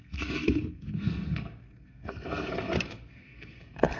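A woman breathing deeply in and out several times for a stethoscope lung exam, with a sharp knock about four seconds in.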